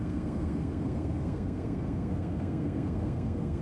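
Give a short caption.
Airbus A319 cabin noise in flight on approach: a steady, loud roar of the jet engines and rushing air.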